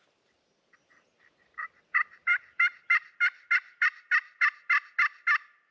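A turkey call run as a hen yelp sequence. About a dozen evenly spaced yelps, roughly three a second, start soft and turn loud about one and a half seconds in, then stop abruptly.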